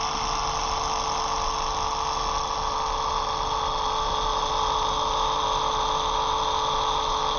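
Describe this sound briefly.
Vintage 1960s K&O No. 14 toy-boat inboard electric motor (3 to 7.5 volts), freshly lubricated, running on battery power.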